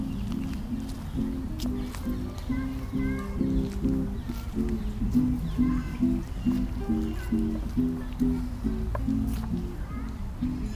cologne, stadtgarten, gitarrenspiel auf wiese - cologne, stadtgarten, gitarrenspiel auf wiese
gitarrenspiel auf wiese im park nord ost, stereofeldaufnahmen im september 07 nachmittags
project: klang raum garten/ sound in public spaces - in & outdoor nearfield recordings